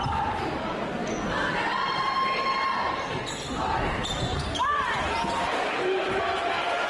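A basketball bouncing on a hardwood gym floor as a player dribbles at the free-throw line, over the chatter of a crowd in a large echoing gym. A short squeak comes a little past the middle.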